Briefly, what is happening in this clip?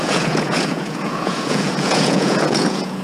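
Scattered knocks, scrapes and clatter of a folded patio umbrella being picked up and handled.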